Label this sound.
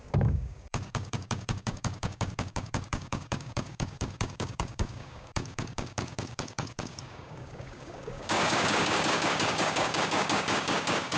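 rifle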